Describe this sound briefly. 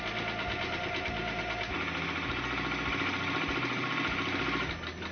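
Electric domestic sewing machine running at a fast, steady stitch as it sews kimono fabric.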